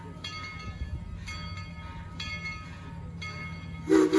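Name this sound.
train bell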